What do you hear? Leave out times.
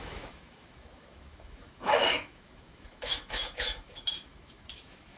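Hands removing the star diagonal and visual back from the rear of a Meade telescope.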